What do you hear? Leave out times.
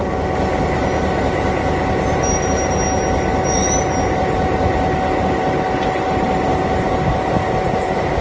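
Heritage diesel train led by NSW 42 class locomotive 4201 passing at close range, its engines giving a steady hum with level tones.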